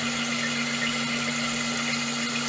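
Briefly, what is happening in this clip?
Toilet tank fill valve running on with its float held down, water pouring into the overflow tube: a steady hiss of running water with a low hum, a simulated stuck-open valve.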